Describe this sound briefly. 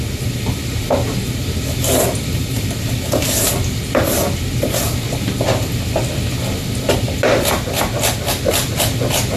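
Chef's knife chopping celery on a plastic cutting board.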